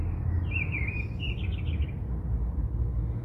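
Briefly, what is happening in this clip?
Small birds chirping.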